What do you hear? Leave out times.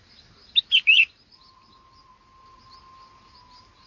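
Red-whiskered bulbuls calling at the nest.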